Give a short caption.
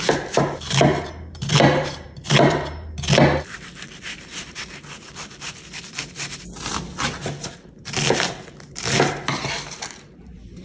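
Chef's knife chopping garlic and onion on a wooden cutting board.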